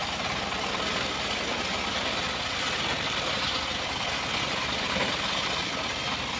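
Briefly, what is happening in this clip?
Homemade engine-driven circular sawmill running, its blade ripping lengthwise through a log over the steady drone of the machine.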